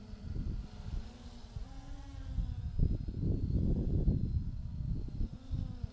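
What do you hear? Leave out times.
XK X350 Air Dancer quadcopter's propellers buzzing in flight, the pitch rising and falling as the throttle changes. Loud, irregular low rumbling from wind on the microphone runs underneath.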